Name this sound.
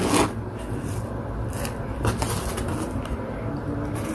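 room tone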